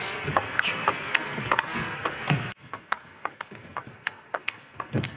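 Celluloid-type table tennis ball being struck by rubber-faced rackets and bouncing on the table during a fast rally: a quick run of sharp, hollow clicks. A steady background hiss drops away suddenly about halfway through.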